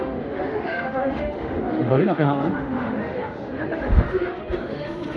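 Indistinct chatter of several people's voices, with a brief low thump about three and a half seconds in.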